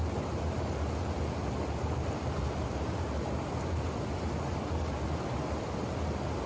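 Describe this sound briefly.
Creek water rushing steadily over a low rock ledge in a small cascade, close to the microphone.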